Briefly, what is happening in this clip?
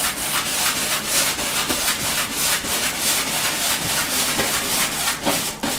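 Wide bristle paintbrush scrubbing paint onto a stretched canvas: a dry, rough rubbing in quick back-and-forth strokes.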